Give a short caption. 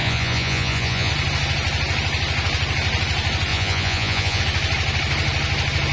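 Sawmill log bandsaw running steadily, its blade ripping lengthwise through a log of very hard timber. It is a steady low machine drone with a fast, even pulse, under a steady hiss higher up.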